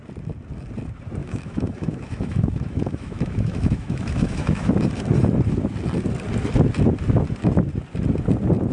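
Wind buffeting the microphone on a moving dog sled, over the uneven rumble of the sled running across packed snow. It grows louder about three seconds in.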